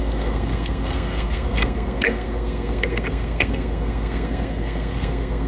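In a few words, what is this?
engine parts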